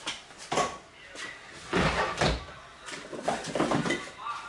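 Several knocks and thumps of kitchenware being handled and set down on a countertop, among them a plate laid over a ceramic bowl; the heaviest thump comes about two seconds in.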